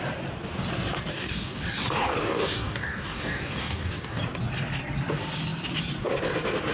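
Dry sand-cement balls being crushed and crumbling in a tub: gritty crunching with a few sharp snaps, busiest about two seconds in and again near the end.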